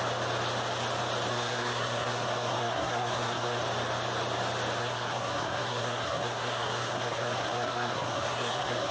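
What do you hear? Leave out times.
Steady low electrical or fan hum with an even hiss over it, unchanging throughout.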